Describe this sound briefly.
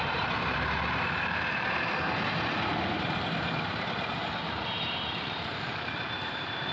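Steady background noise of road traffic.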